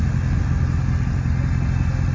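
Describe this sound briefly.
Jeep Grand Cherokee WJ engine idling steadily, a low even rumble.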